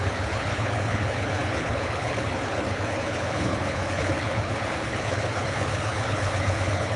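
Stone polishing machine running, its electric motor and grinding head working a grey granite slab with a loud, steady grinding hiss over a low hum.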